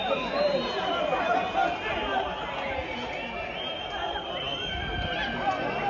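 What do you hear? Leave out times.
Indistinct overlapping shouts and chatter from players and a few spectators at an outdoor football match.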